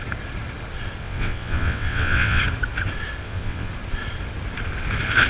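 Mountain bike rolling down a stony, grassy slope: tyres crunching and rattling over loose stones in irregular bursts, over a steady rumble of wind on the microphone.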